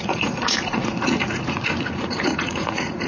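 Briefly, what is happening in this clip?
Close-miked eating of sauced ramyeon noodles with pork belly.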